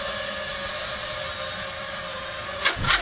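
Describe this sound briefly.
Brushless motors of a 5-inch FPV quadcopter running at a steady pitch.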